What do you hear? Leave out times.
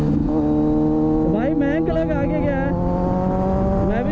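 Kawasaki Z900 inline-four motorcycle engine heard from the rider's seat over wind rush, riding under way on the open road.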